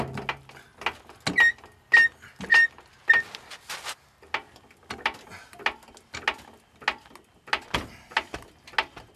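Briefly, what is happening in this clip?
Badland 3-ton dual-piston off-road floor jack being pumped by its long handle to lift a pickup by the frame.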